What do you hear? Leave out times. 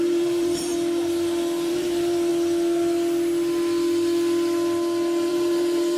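Air-cooled 9 kW HSD spindle of a CNC router running with a steady whine while its bit carves an MDF panel, with the noise of the cut under it.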